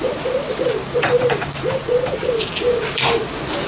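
A metal pick clicking and scraping against a clutch master cylinder's body as its rubber dust boot is levered out of the bore, with a sharp metal clink a little after three seconds. A bird's low, repeated cooing, about three notes a second, runs underneath.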